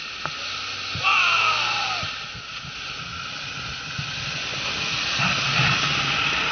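Suzuki Jimny's 660 cc turbo engine revving under load as it climbs out of deep snow and drives past close by, getting louder as it nears and loudest about five and a half seconds in. A high whistle comes in suddenly about a second in and falls in pitch over the next second: the turbo whistling.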